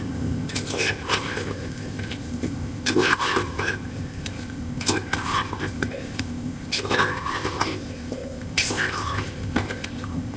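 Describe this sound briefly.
A metal spoon stirring chunks of raw mutton and whole spices in an aluminium pot, scraping and clinking against the pot's sides again and again at an uneven pace, over a steady low hum.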